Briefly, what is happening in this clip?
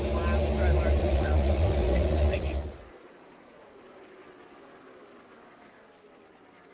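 Stock-car race engines on track, their pitch falling as cars pass, heard quietly.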